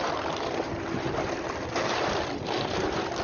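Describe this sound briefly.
Seawater lapping and gurgling at the shoreline, with a faint steady hum underneath and a few small clicks.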